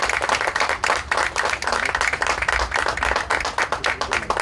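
A small seated audience applauding: many hands clapping densely and unevenly.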